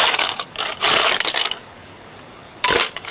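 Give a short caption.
Loose plastic Lego bricks clattering and rattling as a hand rummages through a pile of them. The clatter comes in several bursts with short pauses.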